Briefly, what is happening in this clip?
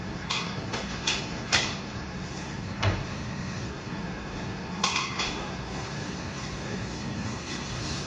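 A metal utensil clinks sharply against a cooking pot.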